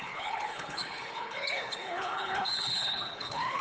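Basketball court sound during play: a ball being dribbled and faint voices from players and crowd. About three quarters of the way through, a referee's whistle blows briefly, calling a travel.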